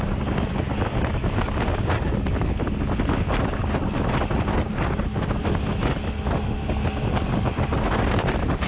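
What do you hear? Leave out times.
Motorboat under way, its engine running steadily beneath heavy wind buffeting the microphone.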